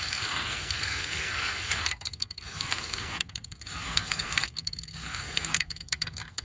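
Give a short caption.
Rust-Oleum NeverWet Step 2 aerosol can spraying a hydrophobic top coat onto a car's front bumper.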